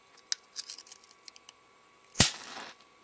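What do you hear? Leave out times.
A cardboard matchbook being handled, with bursts of crinkling, crackling clicks.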